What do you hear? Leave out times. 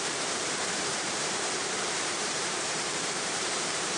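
Waterfall plunging into a rock pool: a steady, loud rush of falling water with a bright hiss, unchanging throughout.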